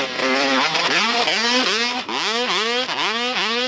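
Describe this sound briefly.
Super Mini dirt bike engine revving hard and falling off again and again as the rider works the throttle through the jumps and turns.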